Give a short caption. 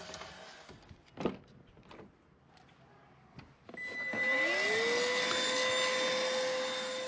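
iwoly C150 cordless vacuum running.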